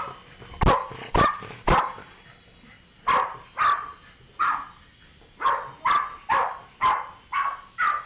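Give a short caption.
Small long-haired dog barking over and over in quick, uneven runs, worked up by a plastic toy helicopter flying around it. The barks are sharp and high.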